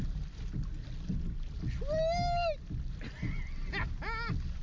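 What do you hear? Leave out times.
Wind buffeting the camera microphone, with water washing along a moving kayak's hull.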